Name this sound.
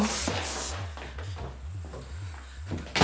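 door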